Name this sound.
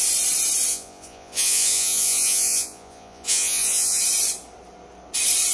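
spray can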